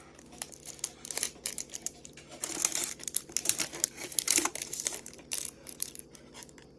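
Foil wrapper of a Pokémon card booster pack crinkling and cards being handled: an irregular run of small crackles and light clicks, busiest in the middle.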